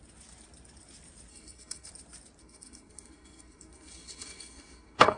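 Onion powder being shaken from a spice jar onto raw chicken breasts: faint, light pattering and ticks. A sharp knock comes near the end.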